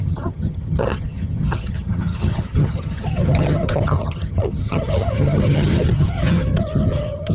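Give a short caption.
Newborn puppies suckling at their mother's teats: soft wet smacks and clicks.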